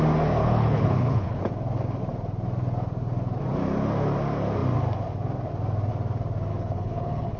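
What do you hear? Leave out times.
Motor scooter engine running under way, its pitch rising and falling with the throttle.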